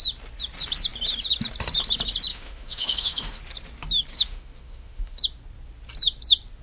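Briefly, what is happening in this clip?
Chicks (baby chickens) peeping: many short, high peeps, thick and overlapping in three busy stretches, sparser and scattered in between.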